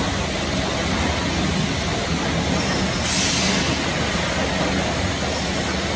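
Oxy-fuel cutting torch hissing steadily as it burns through a large steel pipe. The hiss turns brighter and a little louder for about a second, some two and a half seconds in.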